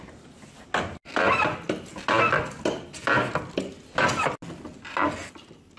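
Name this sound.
hand auger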